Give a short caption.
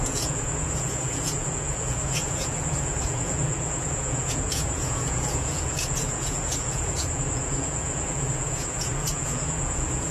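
Soft scraping and occasional faint clicks of a small kitchen knife twisted inside a peeled apple to cut out the core. Under it runs a steady, high-pitched, cricket-like whine and a low background hum.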